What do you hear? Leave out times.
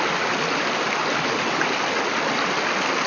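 Shallow rocky stream rushing and splashing over stones: a steady, unbroken water noise.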